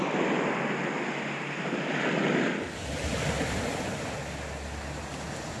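Surf breaking and washing up on a sandy beach, a steady rushing hiss with wind buffeting the microphone. The sound shifts about two and a half seconds in to a more even, wider hiss of the waves.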